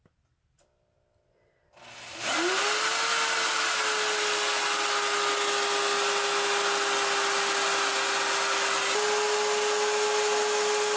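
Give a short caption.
A few handling clicks.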